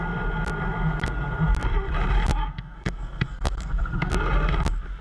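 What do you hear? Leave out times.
RC crawler's electric motor starting up and running under load, with a steady thin whine and a low rumble, and many sharp clicks and knocks from the drivetrain and wheels as it moves.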